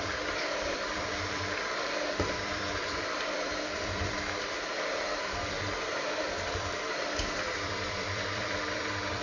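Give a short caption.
Electric hand mixer running at a steady speed, its beaters working a dry flour mixture in a metal bowl, with a few short clicks along the way.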